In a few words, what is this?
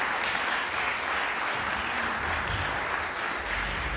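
audience applause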